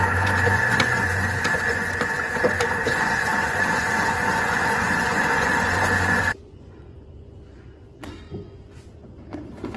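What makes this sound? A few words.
food processor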